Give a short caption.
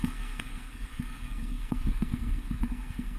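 Water rushing and splashing past the hull of an X-Yachts 442 sailing yacht running downwind, with a handful of sharp knocks.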